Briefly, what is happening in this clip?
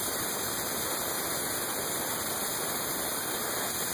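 Circular saw cutting through 1-inch subfloor along a chalk line.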